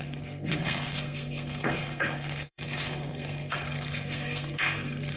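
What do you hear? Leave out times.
Hand peeler shaving a carrot into thick ribbons: a few short, sharp scraping strokes.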